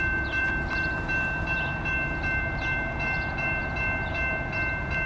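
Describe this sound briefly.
Freight train cars rolling past close by with a steady low rumble.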